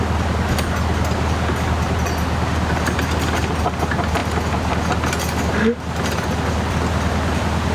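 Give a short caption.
Narrowboat's 1.5 BMC diesel engine idling steadily, with a constant low hum under a steady rushing noise.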